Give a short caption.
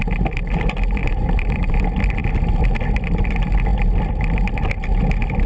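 Mountain bike rolling down a rocky dirt track: tyres crunching over loose stones and the bike rattling, with heavy wind rumble on the microphone.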